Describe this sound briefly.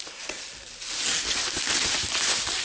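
Cardboard shipping box scraping and knocking as it is lifted off.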